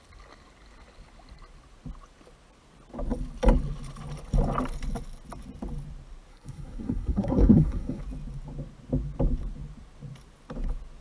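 Knocks, thumps and splashing on a plastic fishing kayak as a small fish is landed and handled, in irregular bursts from about three seconds in until near the end.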